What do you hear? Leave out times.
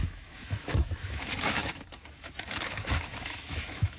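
Plastic clicks, knocks and light scraping as a Hyundai Palisade's glovebox and its side catches are handled and refitted.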